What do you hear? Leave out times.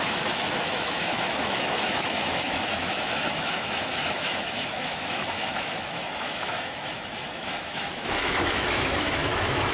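Tatra tram running along its track, wheels clattering on the rails.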